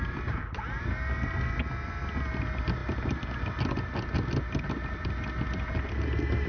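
Electric anchor windlass switched on: its motor whine rises as it takes the load, dips and rises again about half a second in, then runs steadily. The anchor chain clicks over the gypsy as it comes aboard, and the boat's engine hums low underneath.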